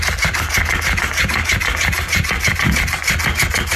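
Electric flopping fish cat toy switched on. Its motor and flapping tail make a rapid, even clicking, about ten clicks a second, that starts suddenly.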